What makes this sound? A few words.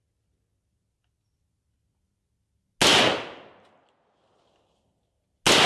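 rifle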